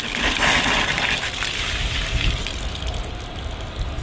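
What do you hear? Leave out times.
Water spraying from a pistol-grip garden hose nozzle to rinse out a plucked, gutted hen, in a few bursts of hiss.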